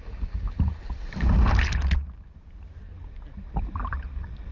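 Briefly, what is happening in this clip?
Lake surf splashing and washing over a waterproof camera held at water level, with a steady low rumble of water and wind on the microphone. Several louder surges come as waves break over the camera.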